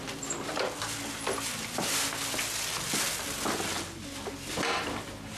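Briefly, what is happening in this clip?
A house door and storm door being handled as someone walks in: a series of knocks and clicks from the door, latch and footsteps.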